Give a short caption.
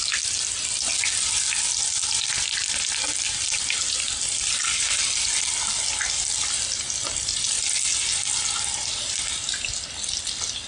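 Batter-coated breadfruit sticks deep-frying in hot oil: a steady sizzle full of small pops and crackles.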